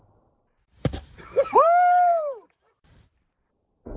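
A sharp knock about a second in, then a person's loud, high yell that rises and falls in pitch over most of a second.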